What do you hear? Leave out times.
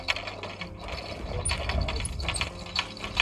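Fishing reel clicking in a quick, steady run as the handle is cranked, winding line in after a bite.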